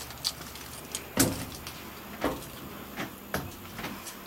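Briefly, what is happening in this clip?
Light clicks and rattles of handling at a travel trailer's entry door.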